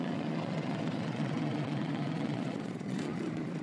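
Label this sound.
motorcycle engine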